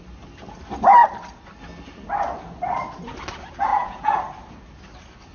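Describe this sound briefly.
A series of short animal calls, seven in all, mostly in pairs.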